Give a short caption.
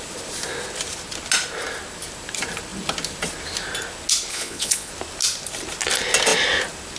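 Hand crimping pliers squeezing a copper splice sleeve over bundled wires.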